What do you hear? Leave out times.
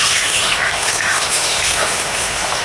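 Masala-coated leather jacket fish pieces deep-frying in a large pan of hot oil: a steady, loud sizzle and bubbling.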